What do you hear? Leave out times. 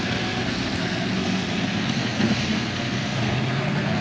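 Drag-race street car engines idling loudly, their pitch shifting a little now and then.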